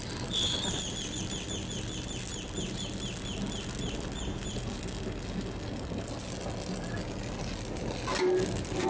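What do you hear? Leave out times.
Oxy-acetylene torch flame hissing steadily while aluminium filler rod is melted onto a thin aluminium tube.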